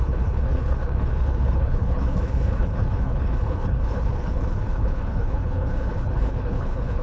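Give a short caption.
Volvo semi-truck on the road.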